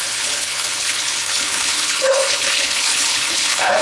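Water spraying from a PVC spray bar and running steadily down a small homemade gold sluice box while the concentrates are hand-rinsed to get the heavies off.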